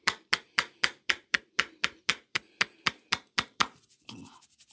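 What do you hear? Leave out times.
A barber's hands striking the head and shoulders in a percussive massage.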